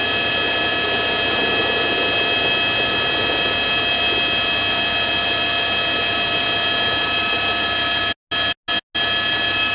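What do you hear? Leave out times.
News helicopter noise over the open live feed: a steady rush with several high, steady whining tones.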